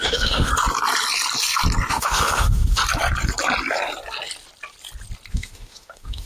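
Water from a garden hose splashing over a raw whole chicken and into a bucket of water as the bird is washed by hand. The splashing is loud for about five seconds, then drops to softer trickling and a few low knocks.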